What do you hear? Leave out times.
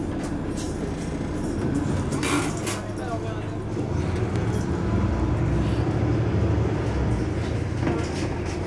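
Mercedes-Benz Citaro C2 hybrid city bus engine running with a steady low rumble.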